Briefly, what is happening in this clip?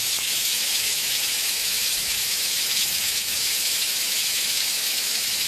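Heavy rain falling steadily in a thunderstorm, a constant hiss.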